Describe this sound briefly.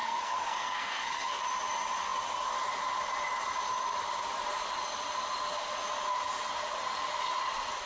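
Onboard running sound of a moving WMATA Metro 3000-series subway car: steady rumble under a loud, held high whine with fainter tones above it and faint clicks.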